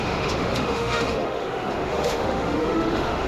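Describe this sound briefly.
Skid steer engine running steadily under load while its hydraulic power rake attachment churns through dry soil and small sticks.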